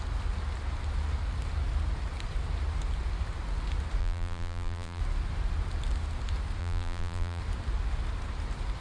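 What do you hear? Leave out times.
Steady rain falling on forest foliage: an even hiss with a low rumble underneath and scattered ticks of single drops.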